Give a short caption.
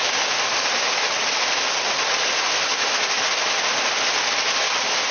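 Artificial waterfall pouring into a shallow pool, a steady splashing rush of falling water.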